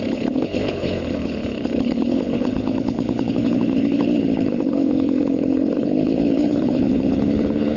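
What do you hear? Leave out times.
2012 KTM 250 XCW single-cylinder two-stroke engine running.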